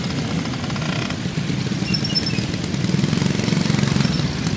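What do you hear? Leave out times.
A procession of minibikes with small engines puttering as they ride past one after another.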